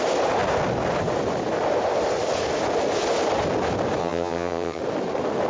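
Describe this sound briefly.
Surf breaking and washing up a pebble beach, a steady rush of noise, with wind buffeting the microphone.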